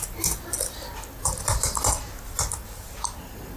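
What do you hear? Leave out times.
Typing on a computer keyboard: a scattered handful of keystrokes at an uneven pace, fairly faint.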